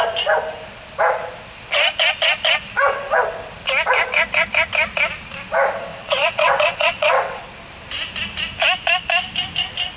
青蛙ㄚ 婆的家, Taomi Ln., Puli Township - Frog chirping and Insect sounds
Frogs chirping, Small ecological pool, Insect sounds, Dogs barking
Zoom H2n MS+XY
Puli Township, 桃米巷11-3號